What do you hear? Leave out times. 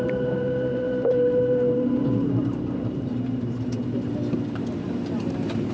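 Inside the cabin of a parked Boeing 737-700.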